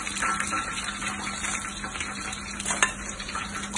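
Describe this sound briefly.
Hot cooking oil sizzling with fine crackles in a frying pan where chicken legs are deep-frying.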